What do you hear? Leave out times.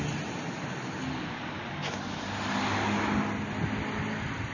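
Street traffic at an intersection: car engines running and cars passing close by.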